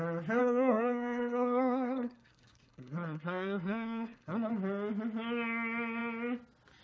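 A man humming a tune to himself: two phrases of long held notes with a slight waver in pitch, broken by a short pause.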